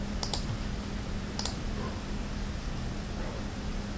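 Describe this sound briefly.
A pizza being cut on a ceramic plate.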